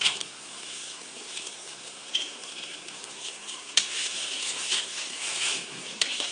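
Metal spoon spreading a wet minced-meat and tomato filling over rounds of raw dough on a baking tray: faint, soft, wet scraping, with a few sharp clicks of the spoon.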